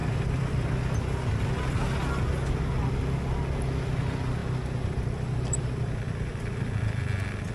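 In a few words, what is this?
motorcycle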